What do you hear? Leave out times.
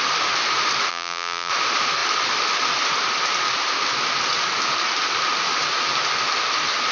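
Heavy rain falling steadily on a waterlogged paved yard and nearby roofs, with runoff pouring off a roof edge, making a steady, even hiss.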